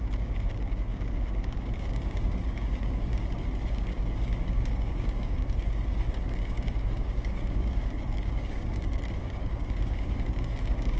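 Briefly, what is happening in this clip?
Steady driving noise heard from inside a car's cabin, engine and tyres on a wet road, mostly a deep low rumble.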